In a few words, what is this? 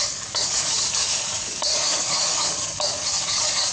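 egg frying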